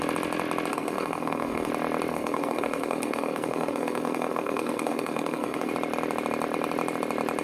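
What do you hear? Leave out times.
OS Max FP40 single-cylinder two-stroke glow model engine running at high revs on a test stand, turning an 11x5 propeller, with a steady high-pitched buzz.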